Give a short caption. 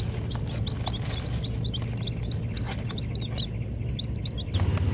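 Baby chicks peeping: many short, high cheeps, each falling in pitch, over a steady low hum.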